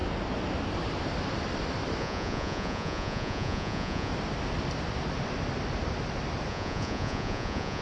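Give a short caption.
Steady rushing of a mountain torrent, water pouring over small cascades into a pool.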